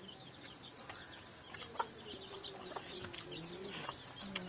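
Outdoor insect drone, a steady high buzz, with many small bird chirps over it and a few faint clicks.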